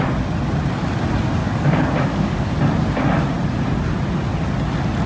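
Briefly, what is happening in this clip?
Several cats chewing raw chicken from metal bowls.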